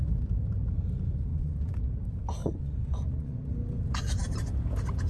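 Ford Bronco driving along a muddy dirt trail, heard from inside the cabin: a steady low rumble of engine and tyres, with a few short clicks and knocks, most of them about four to five seconds in.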